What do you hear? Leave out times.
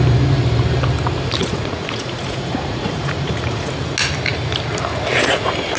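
Close-miked eating sounds of a person eating rice and fish curry with her fingers: chewing, wet mouth smacks and many short sharp clicks scattered throughout.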